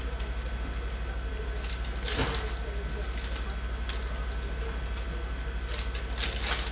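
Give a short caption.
Foil trading-card pack wrappers crinkling and tearing open in the hands.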